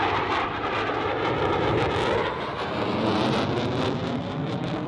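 Loud jet noise from a Blue Angels twin-engine F/A-18 Hornet passing by, its tone sweeping down and back up as it goes past.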